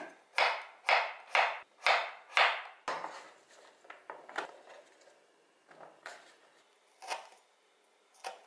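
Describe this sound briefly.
Kitchen knife chopping vegetables on a bamboo cutting board.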